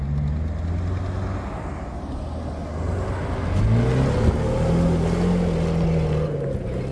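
Off-road vehicle engine running at low revs, then revving up about three and a half seconds in. It holds the higher revs for a couple of seconds and eases off near the end.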